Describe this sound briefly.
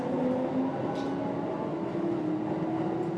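Mitsubishi IGBT-VVVF inverter and traction motors of a Kintetsu 7000 series electric train whining as it accelerates from a stop.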